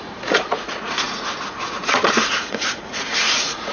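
Printed paper cards rustling and sliding against each other as they are handled: a few short crisp scrapes, and a longer papery swish about three and a half seconds in.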